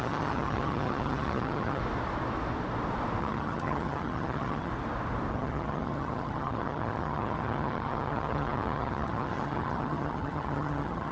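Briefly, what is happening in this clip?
Steady city road traffic noise: a continuous rumble and hiss of cars passing.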